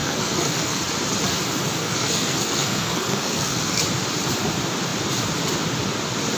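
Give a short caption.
Steady rushing of a nearby waterfall.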